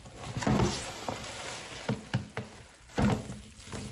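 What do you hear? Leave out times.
A soap-soaked green epoxy scrub sponge being squeezed and kneaded by rubber-gloved hands in a plastic tub of thick detergent suds: wet squelches and sloshes at irregular intervals.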